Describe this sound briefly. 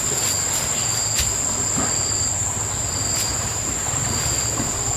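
Insects calling: one high, unbroken trill.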